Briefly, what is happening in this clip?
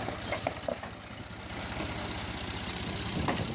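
Tractor engine idling steadily, with scattered clinks and crackles as flattened tin cans are laid under its rear wheel.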